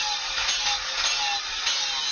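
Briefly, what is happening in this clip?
Handheld angle grinder with an abrasive disc grinding the edge of a steel axe head cut from a plough disc. It gives a steady motor whine under a continuous gritty hiss that swells and eases as the disc is pressed on and lifted off the metal.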